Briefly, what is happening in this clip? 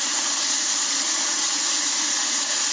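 Steam locomotive hissing steadily as steam escapes, an even rushing hiss that does not pulse.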